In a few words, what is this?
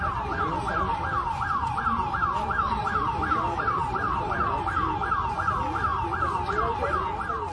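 siren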